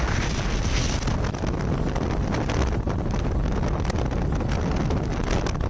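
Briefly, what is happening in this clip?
Wind buffeting the microphone of a motorcycle at riding speed, over the steady low running of motorcycle engines.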